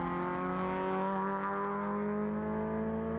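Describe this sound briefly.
Tuned Peugeot 106 GTI's 1.6-litre 16-valve four-cylinder, on Piper cams with a lightened flywheel, induction kit and aftermarket exhaust, heard from inside the cabin under hard acceleration. The engine note climbs in pitch and drops back at each upshift, over and over.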